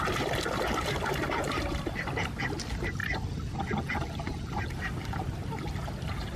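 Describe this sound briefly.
A flock of domestic ducks quacking as they swim and paddle through shallow water.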